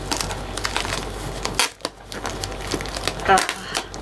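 Plastic packaging crinkling and rustling as it is cut open with scissors, with scattered snips and clicks and one sharp snap just before the middle.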